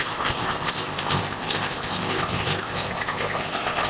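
Chicken and potato curry simmering in a steel wok: a steady sizzle with fine crackling bubbles.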